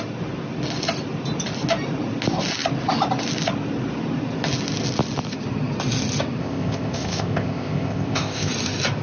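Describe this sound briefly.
Stick welding brackets onto a steel air-compressor tank: the arc crackles with sharp irregular pops and runs of quick clicks, over a steady low hum.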